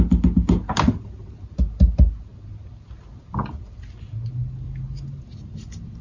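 A quick run of clicks, about eight a second, as a part is worked out of a bicycle rear shock during disassembly. Then a few separate knocks of parts and tools on the workbench.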